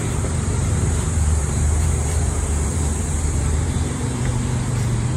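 A vehicle's engine running steadily, a low drone that shifts slightly higher in pitch a little past halfway, with one sharp click near the end.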